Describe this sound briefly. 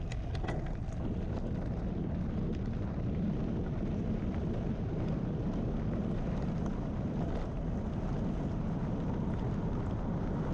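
Steady rumble of a Calibre Bossnut mountain bike's knobbly tyres rolling over a gravel track, mixed with wind buffeting the microphone, with a few short clicks and rattles along the way.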